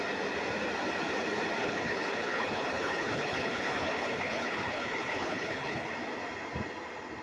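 Locomotive-hauled passenger coaches rolling past, a steady rumble of wheels on rail with irregular low knocks. The sound fades steadily over the last few seconds as the train draws away.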